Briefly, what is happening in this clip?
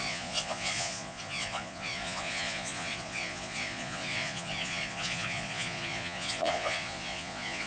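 Young domestic ducks peeping with many short, high calls over a faint trickle of water.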